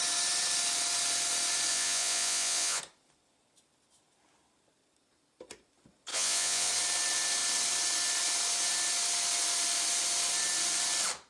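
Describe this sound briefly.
Handheld power drill boring out a metal rivet in a rifle receiver.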